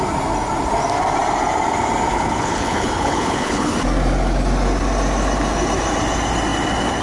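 Motor noise with a wavering whine that rises and falls in pitch. About three and a half seconds in, a louder low, steady hum starts suddenly and then slowly eases off.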